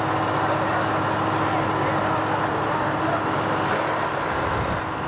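Fire apparatus engine running steadily with a constant low hum, under a dense rush of noise.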